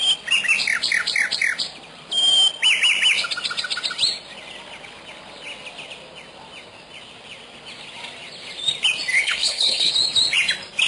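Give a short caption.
Bird calls.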